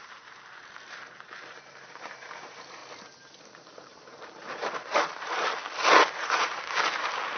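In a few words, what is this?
bicycle tyres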